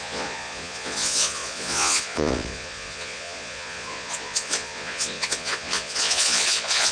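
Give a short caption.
Hands unpacking a plastic sunscreen bottle from its cardboard retail packaging.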